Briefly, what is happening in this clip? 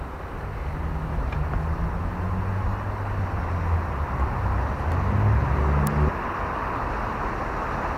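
Steady road traffic noise.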